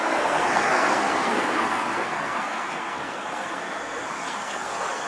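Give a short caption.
Street traffic.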